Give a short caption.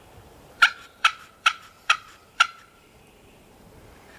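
Friction pot call worked with a wooden striker, giving wild-turkey yelps: a single note.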